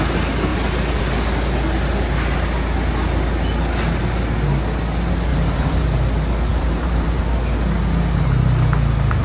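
Low rumble of a motor vehicle engine running amid street traffic noise, its note swelling a little in the middle and again near the end.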